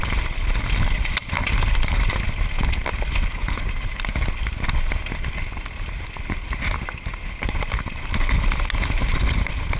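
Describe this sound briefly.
Mountain bike riding down a rough, rocky singletrack: a constant low rumble of wind on the microphone and tyres on dirt, with many sharp clicks and rattles as the bike jolts over rocks.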